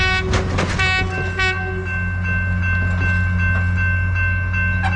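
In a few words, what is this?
train horn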